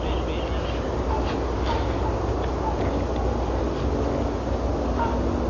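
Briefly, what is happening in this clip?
Outdoor ambience with a steady low hum and scattered light ticks.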